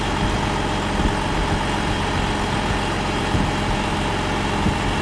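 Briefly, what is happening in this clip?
Diesel engine of a log truck idling steadily.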